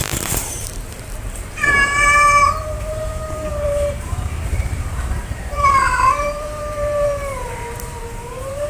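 Angry cats yowling at each other in a territorial standoff: two long, drawn-out wails. The first comes about one and a half seconds in; the second starts about five and a half seconds in, wavers down and back up in pitch, and drops away at the end.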